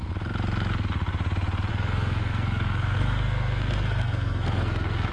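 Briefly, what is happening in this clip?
A few faint clicks.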